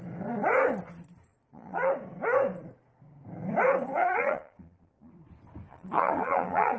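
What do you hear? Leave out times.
Dogs barking in play while tugging on a rope toy, in clusters of two or three short barks with brief gaps between.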